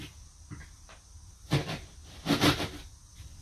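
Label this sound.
level scraping mortar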